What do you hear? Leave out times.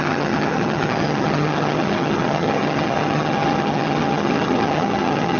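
Electric commuter train running in an underground station, with a continuous rolling rumble.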